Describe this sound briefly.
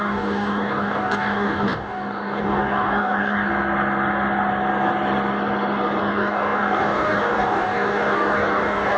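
Evinrude 90 outboard motor running steadily with the boat underway, mixed with the rushing and splashing of the wake.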